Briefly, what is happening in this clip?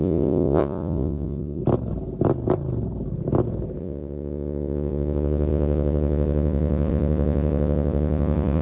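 Motorcycle engine running.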